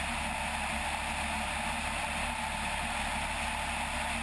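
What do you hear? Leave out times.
Light aircraft's engine and propeller running steadily in level flight, an even drone that does not change.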